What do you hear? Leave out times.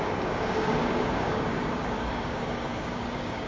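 Steady mechanical hum and noise of a factory workshop.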